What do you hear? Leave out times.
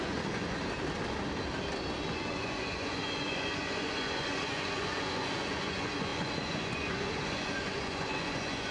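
Norfolk Southern GE ES44AC (GEVO) diesel locomotives rumbling past at a grade crossing.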